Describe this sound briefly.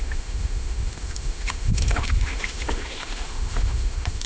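Canoe being paddled: water trickling and splashing off the paddle, with small knocks and clicks against the hull.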